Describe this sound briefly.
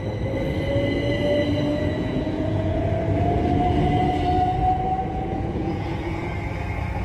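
A c2c Class 387 Electrostar electric multiple unit pulling away and accelerating.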